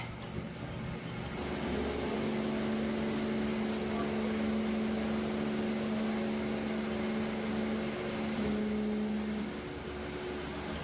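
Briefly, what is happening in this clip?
Steady machine noise from an engine-valve hot-forging (electric upsetting) machine and press at work. A constant hum.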